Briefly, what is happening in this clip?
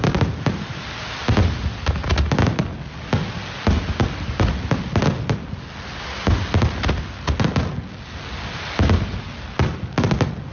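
Aerial firework shells bursting overhead: many sharp bangs in quick, irregular succession, some coming in rapid clusters.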